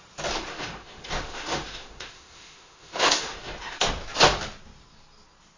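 A door in the house being opened and shut: two clusters of knocks and rattles, the louder one about two and a half seconds in.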